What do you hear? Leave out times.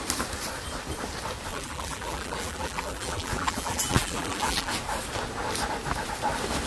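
Siberian huskies panting steadily as they walk on leash, with scattered clicks and rustles of walking on the trail.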